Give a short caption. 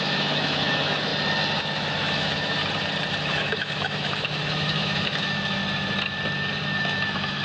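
John Deere 8360RT tracked tractor's six-cylinder diesel engine running steadily under heavy load as it pulls an eight-furrow plough, with its tracks and the soil moving beneath it and a steady high whine over the engine.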